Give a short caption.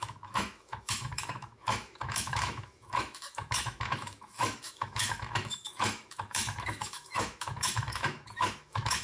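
Rapid, irregular metallic clicking of a lock pick working the levers of a Fiam Iseo 6+6 lever lock. It comes in bursts with short pauses.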